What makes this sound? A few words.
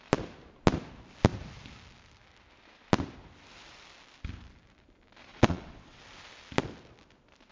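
fireworks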